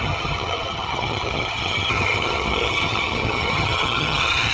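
Boeing 787's twin turbofan engines whining at taxi power, the whine growing louder near the end as the jet turns toward the listener.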